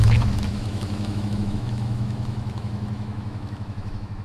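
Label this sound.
truck engine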